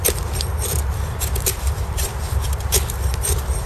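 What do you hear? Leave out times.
Ka-Bar USN Mark 1 knife blade shaving a stick into a feather stick.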